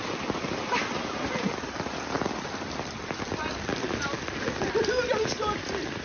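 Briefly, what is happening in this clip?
Steady rain falling on flooded ground and standing water, with a few sharper drop hits in it.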